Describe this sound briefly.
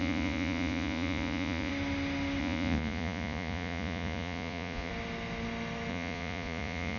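Onboard sound of a Radical SR1 race car's motorcycle-derived four-cylinder engine at high revs.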